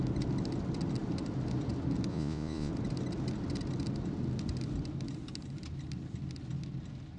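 Steady tyre and road rumble from a car on a wet road, heard inside the cabin, with a spatter of rain ticks over it. The rumble eases off near the end as the car slows.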